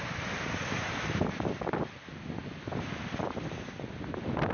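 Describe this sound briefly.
Sea waves breaking and washing, with wind buffeting the microphone.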